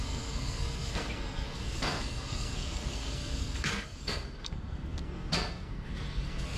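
Metal clinks of a socket wrench and extension bar on bolts in an Isuzu diesel engine's timing-gear housing: a handful of sharp, ringing clinks, the loudest about four seconds in, over a steady low rumble.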